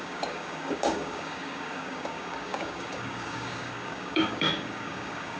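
Heavy earthenware pot knocking against a stainless wire rack on a portable gas stove as it is handled: one knock about half a second in, then two sharp clacks close together about four seconds in as it is set down upside down.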